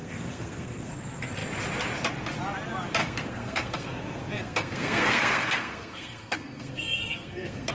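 Busy street ambience with traffic running and people talking, over sharp clinks of a plate scooping rice against the aluminium cooking pot. A loud rushing swell, like a vehicle passing close by, rises and fades about five seconds in.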